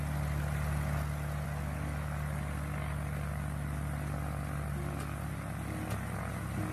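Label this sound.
airplane engine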